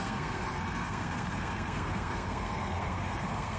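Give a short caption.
Diesel engines of a JCB backhoe loader and a combine harvester running, with the backhoe pulling the mud-stuck harvester on a tow rope. The sound is a continuous heavy engine rumble that changes abruptly in level several times.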